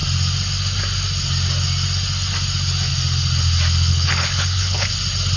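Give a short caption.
Steady, high-pitched insect chorus over a low, steady rumble.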